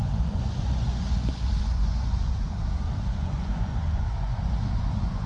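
Road traffic on a wet cobblestone avenue: cars and vans driving past with a steady low rumble and tyre hiss on the wet stones, the hiss swelling briefly about two seconds in.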